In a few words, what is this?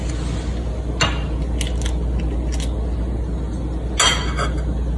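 spoon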